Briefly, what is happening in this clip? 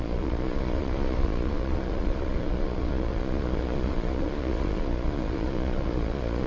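Steady rumble of a London double-decker bus in motion, heard from the upper deck: engine drone and road noise.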